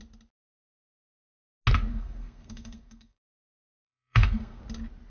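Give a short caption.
Typing on a computer keyboard in three short bursts of keystrokes, with silence between them.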